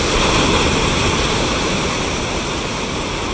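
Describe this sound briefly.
Heavy surf breaking and washing up the shore in a continuous rushing noise.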